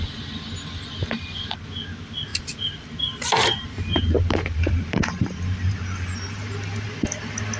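Scattered clicks and knocks of a clear plastic container being handled, the loudest about halfway through, with a low steady hum from then on.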